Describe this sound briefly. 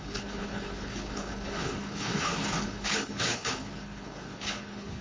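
Sharp knocks and clanks of metal parts and tools being handled during dirtbike frame assembly.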